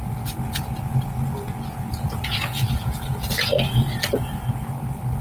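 Paperback booklet being handled and its pages turned: a few soft rustles and taps, over a steady background hum.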